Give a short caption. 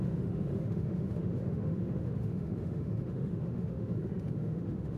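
Steady low rumble of a jet airliner's engines and airflow heard inside the passenger cabin during the descent on final approach.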